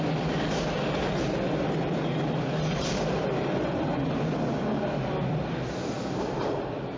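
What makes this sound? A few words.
subway train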